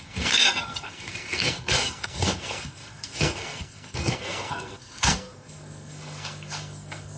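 Chinese cleaver chopping raw lamb into large chunks on a wooden chopping block: about six irregular chops, the last the loudest. A steady low hum starts about five and a half seconds in.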